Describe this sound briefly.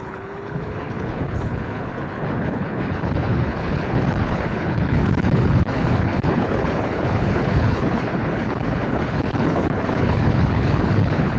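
Wind rushing over the microphone of a camera mounted on a MotoTec Thor dual-motor electric scooter at speed.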